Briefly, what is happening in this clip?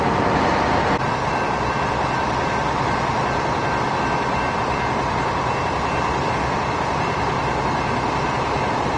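Steady rumble of idling diesel engines around a stopped freight train, with faint steady high whining tones.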